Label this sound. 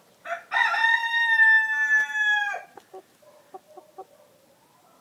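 rooster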